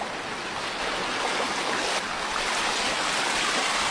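Sea waves washing, a steady rushing noise that swells louder near the end.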